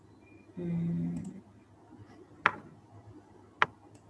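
Two sharp computer-mouse clicks, about a second apart, as a lesson app is clicked through. Shortly before them comes a brief low, steady hum lasting under a second.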